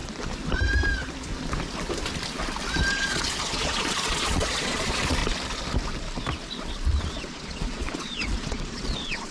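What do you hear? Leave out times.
Water trickling steadily in a narrow stone channel beside a paved path, with footsteps on the stones.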